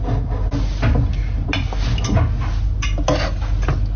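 A few light clinks and taps of a serving spoon against a pot and plates as food is dished up, over a low steady hum.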